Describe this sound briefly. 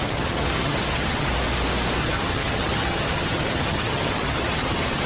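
Loud, steady static hiss with a low electrical hum beneath it, unchanging throughout; no game sounds come through it.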